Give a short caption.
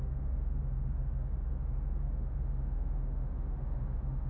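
A car driving at highway speed: a steady, low rumble of engine and road noise that holds even throughout.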